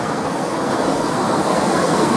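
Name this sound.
ocean waves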